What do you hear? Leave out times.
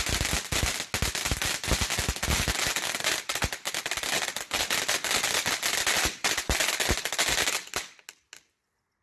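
Sky Bacon Fireworks 'Temple of Fire' fountain firework burning.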